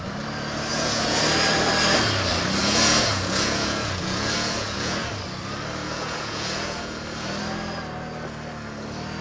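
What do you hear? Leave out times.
Can-Am Outlander Max 800 XT-P quad's Rotax V-twin engine revving up and down over and over as the quad spins and slides on loose dirt, with two loud full-throttle surges.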